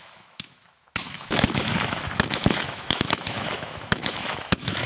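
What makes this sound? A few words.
gunshots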